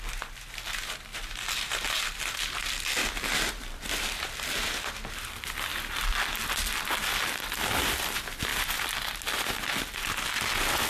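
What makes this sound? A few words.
bubble wrap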